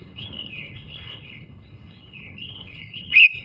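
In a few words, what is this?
bulbul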